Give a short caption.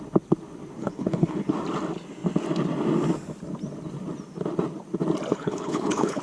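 Baitcasting fishing reel being wound in several spells while a small bass is played on the line, with many short clicks.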